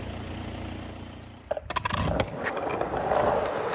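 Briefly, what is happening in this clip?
Skateboard wheels rolling over concrete with a steady rumble, broken by a few sharp clacks of the board.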